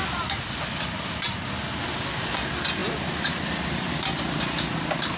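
Metal spatula clinking and scraping against a wok as food is stir-fried, with irregular sharp strikes about once or twice a second over the steady sizzle of the food frying.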